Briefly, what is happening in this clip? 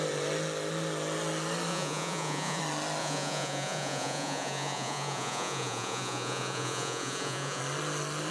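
John Deere diesel pro stock pulling tractor running at full throttle under heavy load as it drags a weight-transfer sled down the track.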